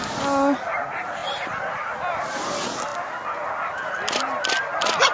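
Many sled dogs yelping and howling together in an overlapping chorus, the excited noise of teams harnessed and eager to run at a race start. A series of sharp clicks comes through in the second half.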